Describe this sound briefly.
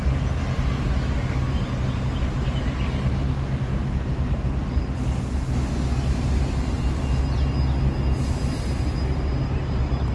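Steady low rumble of street traffic, unchanging throughout.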